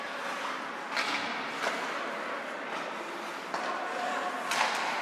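Ice hockey being played in a large, echoing rink: a steady wash of skates on ice, broken by sharp cracks of sticks and puck. There is one crack about a second in, another just before two seconds, and the loudest near the end.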